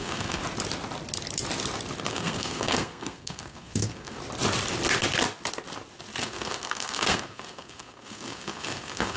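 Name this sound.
bubble wrap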